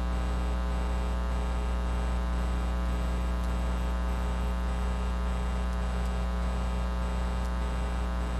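Steady electrical mains hum with a thin buzz of overtones above it, unchanging and with nothing else over it.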